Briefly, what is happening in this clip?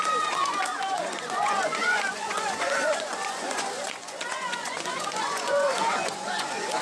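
Crowd of spectators talking and calling out at once, many overlapping voices including high children's voices.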